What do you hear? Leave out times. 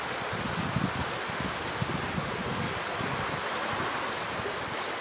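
Wind buffeting the microphone.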